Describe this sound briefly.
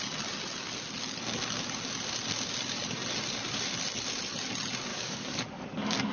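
Small birds chirping.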